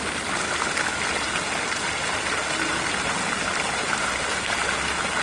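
Pond fountain's jets falling back and splashing steadily onto the water surface.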